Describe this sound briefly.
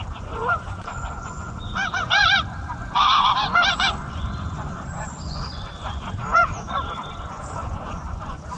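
Canada geese honking, faint, in scattered bursts of several calls.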